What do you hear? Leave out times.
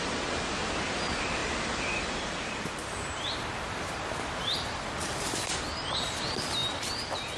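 Forest ambience: a steady hiss of wind in the trees.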